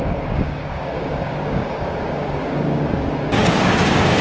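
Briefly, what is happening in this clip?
Feed wagon unloader running.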